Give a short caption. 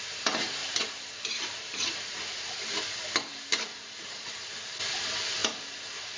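Tuna and tomatoes frying in oil in a metal wok: a steady sizzle, with a metal spoon scraping and clicking against the pan as it is stirred.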